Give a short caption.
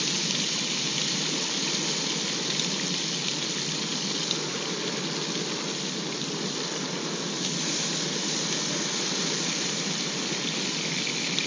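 Trout fillets frying in melted butter in a nonstick pan: a steady sizzle.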